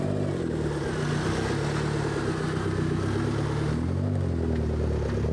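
A car engine running close by, its revs rising and falling several times.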